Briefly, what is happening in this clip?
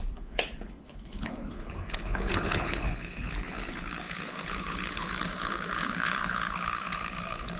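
Running noise of a Minitrix N-scale V 162 model diesel locomotive: a mechanical whirr with rattling clicks, running somewhat rough.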